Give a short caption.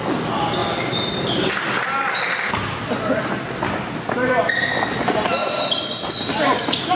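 Live basketball game sound in a gym: a basketball bouncing on the hardwood court amid a din of players' and spectators' voices, echoing in the large hall.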